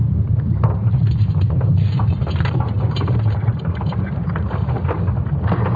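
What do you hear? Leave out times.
Sonification of Earth's magnetic field, built from ESA Swarm satellite magnetic signals: a deep, steady rumble overlaid with crackling and scattered clicks.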